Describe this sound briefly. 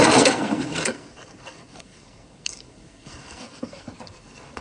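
Electric sewing machine stitching a hem.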